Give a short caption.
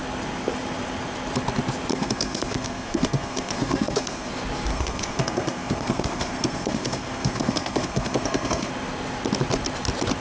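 Typing on a computer keyboard.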